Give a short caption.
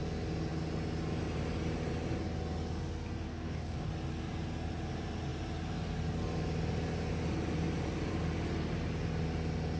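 Light aircraft's engine and propeller drone heard from inside the cabin in flight.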